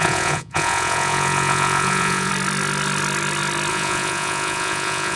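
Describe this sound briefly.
WORX cordless drill driving a long screw into a wooden board.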